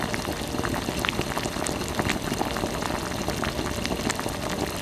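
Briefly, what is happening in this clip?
Spicy red braising broth boiling hard in a pot of gizzard shad, a steady bubbling with many small pops and crackles.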